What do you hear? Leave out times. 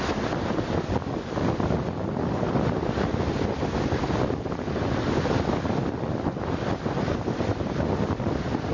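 Wind buffeting the microphone over a steady rush of sea water around a boat on open water.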